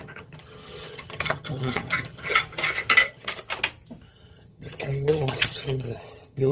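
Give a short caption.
Hands handling and rubbing electrical cables, with scattered small clicks and taps, over a steady low hum.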